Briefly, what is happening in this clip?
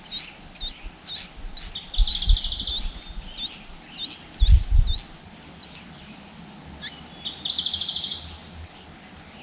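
Crested finchbill nestlings begging at the nest.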